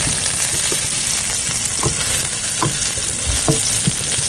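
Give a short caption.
Sliced onions sizzling in hot oil in a wok, a steady frying hiss, with scattered taps and scrapes as a slotted spatula stirs them.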